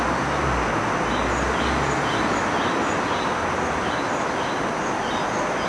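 Low rumble and steady noise of an approaching ScotRail Class 385 electric multiple unit, with a small bird chirping repeatedly over it, about two to three short chirps a second.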